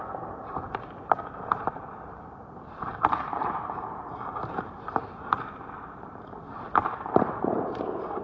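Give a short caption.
Ice hockey pucks being shot at a goaltender: a steady run of sharp cracks as sticks hit pucks and pucks hit pads and boards, with skates and stick blades scraping the ice between shots.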